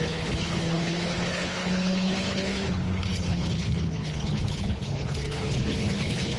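Race car engine running hard on track, its pitch climbing for about three and a half seconds. The engine note then drops away suddenly and picks up again near the end, over a constant rush of noise.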